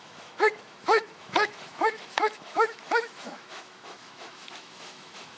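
Belgian Malinois barking sharply at the helper during aggression work: seven quick barks, about two a second, which then stop.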